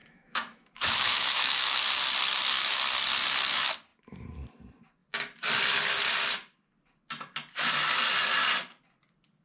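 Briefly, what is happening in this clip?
Hyper Tough 12V cordless 3/8-inch extended-reach ratchet running under its motor in six bursts, spinning a nut on a bolt.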